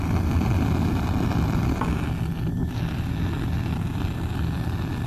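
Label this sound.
Bunsen burner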